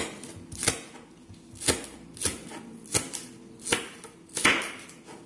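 Kitchen knife chopping spring onion on a wooden cutting board: about eight evenly spaced knocks of the blade striking the board, roughly one every 0.7 seconds.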